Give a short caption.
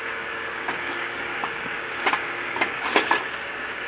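Iveco truck-mounted crane's engine and hydraulics running steadily while the scrap grapple works over a wrecked car.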